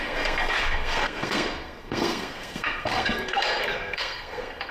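Irregular metallic knocks and clanks from an engine hoist and the 12-valve Cummins diesel hanging from it on chains as they are handled, several over a few seconds, the loudest about a second and a half and three seconds in.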